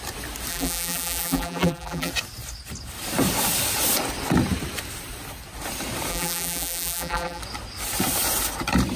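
Nylon webbing strap being pulled and wrapped around bamboo poles: repeated swishing slides of the strap, with several sharp knocks of hands and strap against the bamboo.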